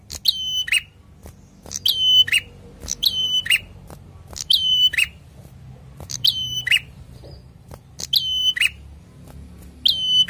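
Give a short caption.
Caged tailorbird singing.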